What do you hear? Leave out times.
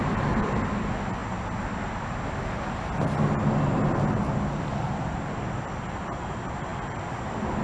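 Road traffic droning steadily.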